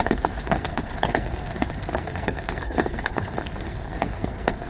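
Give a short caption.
Rain falling, with many irregular sharp ticks of drops striking close to the microphone over a steady hiss.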